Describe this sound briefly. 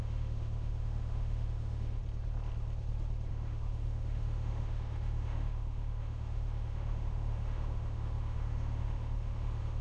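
Cessna 172's piston engine and propeller running steadily at low power, a constant low drone heard from inside the cockpit.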